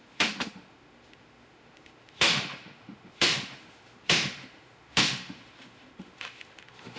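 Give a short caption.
A long wooden stick whacking a wooden cabinet box.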